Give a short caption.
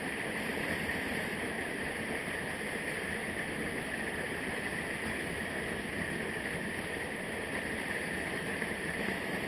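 Small waterfall cascading over rocks in a mountain stream: a steady, unbroken rush of water.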